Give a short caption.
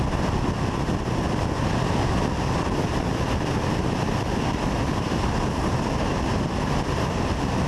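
Motorcycle cruising at a steady speed. Wind rushes over the microphone above the steady drone of the engine.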